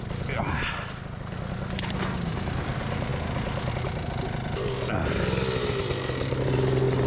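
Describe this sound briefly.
Two-stroke dirt bike engines running at idle.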